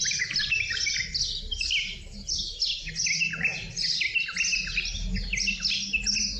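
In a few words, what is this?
birds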